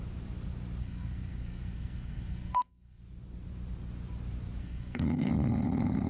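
Steady hiss with a low hum in the gap between two recorded TV commercials, broken by a sharp click a little before halfway; after the click the hiss drops away and slowly swells back. The next commercial's sound cuts in about four and a half seconds in.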